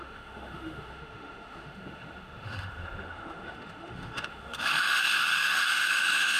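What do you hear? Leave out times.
Hydraulic Dragon Saw running steadily underwater while cutting a concrete pipe, a loud even noise with a strong high whine.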